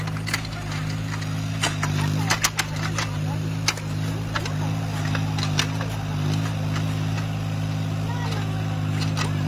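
Yanmar mini excavator's small diesel engine running steadily under hydraulic load while it digs soil, with scattered short clicks and knocks from the bucket and arm.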